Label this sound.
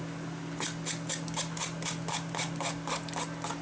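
ink pad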